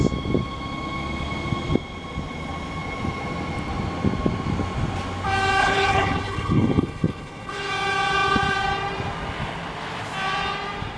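NJ Transit River Line Stadler diesel light rail train (DMU) pulling away from the station, its engine rumbling steadily, and its horn sounding three times: a short blast, a longer one, then another short blast.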